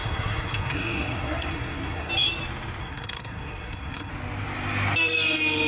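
Steady low rumble of traffic, with a few sharp metal clicks as a socket is turned to tighten the oil drain plug, and a brief horn-like tone near the end.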